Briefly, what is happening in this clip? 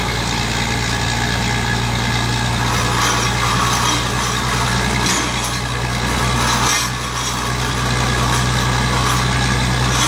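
Truck-mounted water well drilling rig running during a test drill, its engine and compressor giving a loud, steady drone with a few brief dips in level.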